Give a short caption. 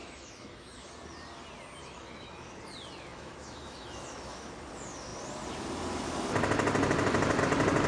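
Birds chirping faintly.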